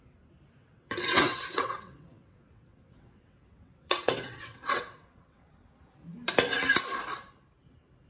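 Metal ladle clinking and scraping against metal cooking pots in three short bouts, each about a second long, as food is scooped from one pot and served into another.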